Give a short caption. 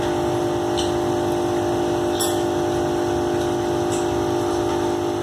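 Aquarium equipment humming steadily, with a few faint, short clicks scattered through.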